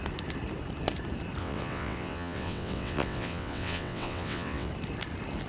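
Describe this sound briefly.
Campfire ambience: a faint, steady hiss of burning wood with scattered sharp crackling pops.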